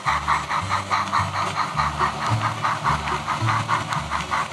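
Sound-equipped HOn3 model steam locomotive chuffing steadily at about five chuffs a second as it pulls its train, over a low running rumble.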